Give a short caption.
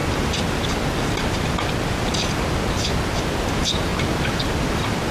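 Tennis ball being struck and bouncing on a hard court.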